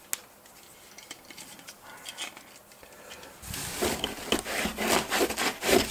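3D printer kit parts being handled in their foam packing. At first there are only a few faint clicks. From about three and a half seconds in comes a busy run of rustling, rubbing and small plastic clicks as an extruder carriage is lifted from the foam and a plastic-wrapped bundle is handled.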